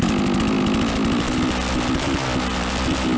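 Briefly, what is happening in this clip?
Holzfforma G660 chainsaw's 92 cc two-stroke engine, breathing through a modded Bulletproof Performance muffler, running unloaded at steady high revs.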